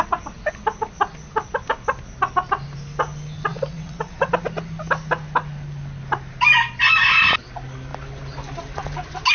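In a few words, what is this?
chicken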